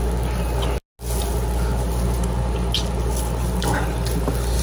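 Eating sounds from chicken wing adobo: a few faint wet clicks and smacks of chewing, over a steady low hum. The sound cuts out completely for a moment about a second in.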